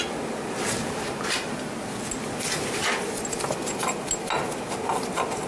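Scattered light metallic clicks and taps of a hub mounting bolt being fitted and threaded in by hand against the steering knuckle, the sharpest tap about three-quarters of the way through.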